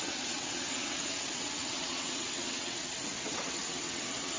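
Compressed-air paint spray gun hissing steadily as paint is sprayed onto a steel door.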